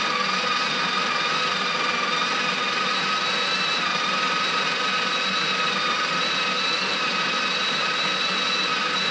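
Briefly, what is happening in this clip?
Scattered clicks and knocks of things being handled.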